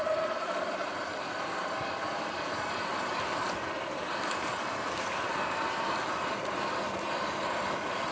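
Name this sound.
electric motorbike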